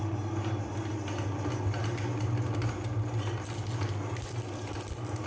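Electric meat grinder running with a steady hum and a dense mechanical rattle as it grinds chocolate-coated ice cream cones.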